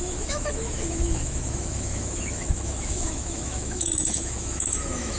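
Steady high drone of insects, with short bursts of high chirping about three and a half seconds in and a few more single chirps after.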